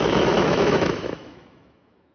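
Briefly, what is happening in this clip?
Fireworks bursting overhead.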